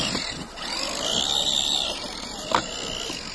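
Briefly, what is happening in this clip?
Brushless electric motor of a JLB Cheetah 1/10-scale RC truggy whining.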